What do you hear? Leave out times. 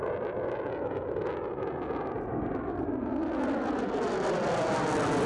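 An F-35 fighter jet's single turbofan engine running at high power with afterburner lit as the jet flies past during aerobatic manoeuvres.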